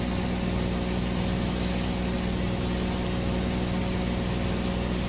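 Steady low hum over a constant hiss.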